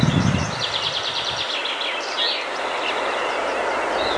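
Small birds singing repeated trills over the steady, distant rumble of an approaching TEP70 diesel locomotive, which grows slightly louder toward the end. A brief low rumble sounds at the very start.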